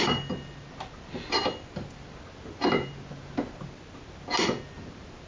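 Sharp metallic clicks of a wrench working on a snowmobile's brake line fitting. There are about five loud ones, roughly a second apart, with fainter taps between, and some of them ring briefly.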